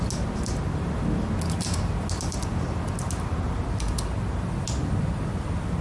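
Goldfish flopping on a wet floor: irregular small taps and clicks over a low steady rumble.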